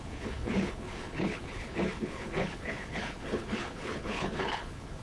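Hand rip saw cutting along the grain of a wooden board: a steady run of rasping saw strokes, about two a second, that stop near the end.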